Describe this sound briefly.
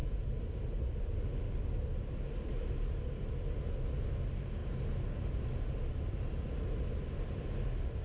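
Car driving: a steady low rumble of road and engine noise with no distinct events.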